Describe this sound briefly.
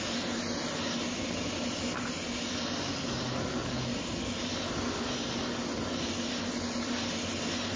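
Electric angle grinder fitted with a sanding disc, running steadily with a constant hum and hiss as it sands a wooden slat.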